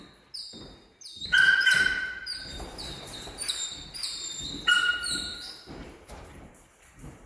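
A dog whining: two high, drawn-out whines about three seconds apart, over footsteps on a laminate floor.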